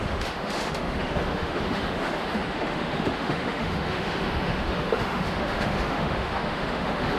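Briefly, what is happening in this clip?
River current rushing and splashing around a moving open canoe, with wind buffeting the microphone in gusts.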